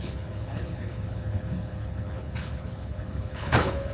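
Low, steady rumble of a passenger ferry's engines heard on board, with a faint steady hum over it. A single sharp knock comes about three and a half seconds in.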